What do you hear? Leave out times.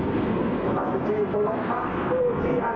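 Jet formation flypast: an RAF Airbus A330 Voyager with nine BAE Hawk T1 jets, a loud engine roar with a steady whine that drops in pitch as the formation passes overhead.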